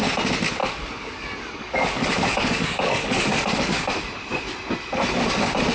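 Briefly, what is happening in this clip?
Indian Railways passenger coaches rolling past at low speed, their wheels clattering over the rail joints.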